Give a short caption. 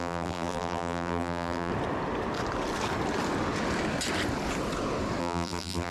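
Steady wind rushing over the microphone, mixed with moving water along the aqueduct bank.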